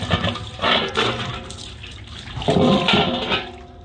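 Water splashing and sloshing in a metal basin as it is rinsed with a running hose, in irregular surges. Near the end the basin is tipped and its water dumps onto the concrete floor with a sudden loud splash.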